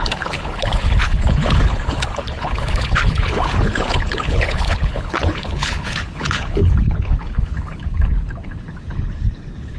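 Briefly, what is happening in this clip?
Kayak paddling: the paddle dipping and water splashing and trickling off the blades in an irregular patter, with a few low thumps along the way.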